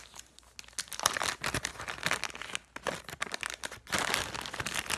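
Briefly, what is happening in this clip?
Clear plastic bag crinkling and rustling as orange slime is squeezed and worked inside it and pushed out, in busy crackly stretches with a couple of short lulls.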